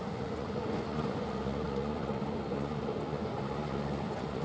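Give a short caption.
Small coastal general cargo ship passing close by: the steady low hum of its engine under the rushing wash of its bow wave and hull on the water, with wind buffeting the microphone.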